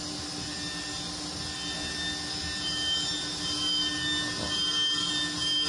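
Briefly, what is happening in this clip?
A 6-flute ceramic end mill on an Okuma Blade T400 mill-turn machine, spinning at 18,000 rpm and dry-milling an Inconel 718 turbine blade.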